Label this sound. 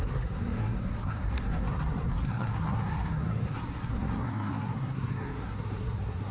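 engine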